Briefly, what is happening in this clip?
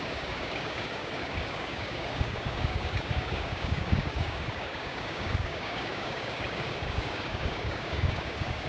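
Heavy rain falling on a paved street and the leaves of a tree: a steady, even hiss of downpour.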